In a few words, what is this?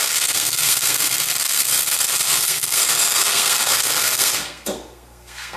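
welding arc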